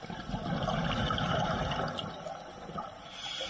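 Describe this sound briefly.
Scuba diver breathing through a regulator underwater.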